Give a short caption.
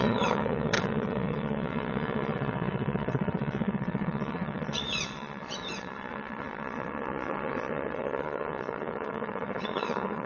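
Helicopter flying past at a distance.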